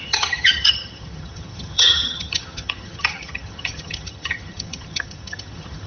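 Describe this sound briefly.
A spatula scraping and tapping inside a bowl as soaked bulgur wheat is worked out of it into a steel mixing bowl: irregular light clicks and scrapes.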